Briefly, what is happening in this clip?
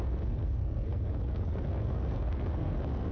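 Kawasaki Ninja 400 parallel-twin engine accelerating hard, its pitch climbing in several steps as it shifts up through the gears.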